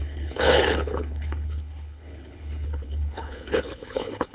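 Leather crossbody handbag being handled and opened: scattered small clicks, crinkles and rustles, with a louder rustle about half a second in, over a low steady hum.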